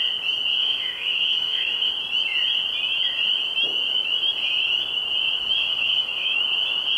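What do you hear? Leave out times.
A chorus of frogs calling: many high, short peeping calls overlapping into a continuous pulsing chorus.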